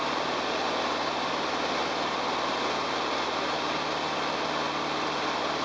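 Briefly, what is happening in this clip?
Jodel DR1050 light aircraft's four-cylinder piston engine and propeller running steadily under power, with air rushing past, through the take-off and climb. Heard from inside the cockpit, with an even engine drone beneath the noise.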